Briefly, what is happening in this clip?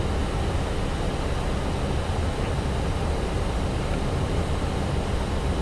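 Airbus A320 cockpit noise on final approach: steady rushing airflow over the nose with a deep, even rumble underneath.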